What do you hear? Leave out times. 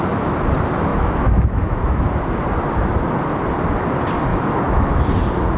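Twin-engine jet airliner's turbofan engines at takeoff power through its takeoff roll and lift-off, a loud, steady rumble.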